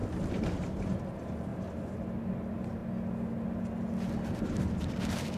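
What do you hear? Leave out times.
Car driving along at speed: a steady engine hum over road rumble.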